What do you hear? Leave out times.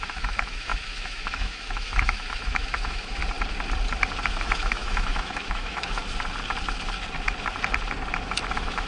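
Mountain bike riding over packed snow: a steady crunching hiss from the tyres, shot through with many small clicks and rattles from the bike, over a fluctuating low rumble of wind on the microphone.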